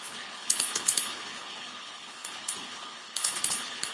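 Computer keyboard typing: keys clicking in three short bursts of a few keystrokes each.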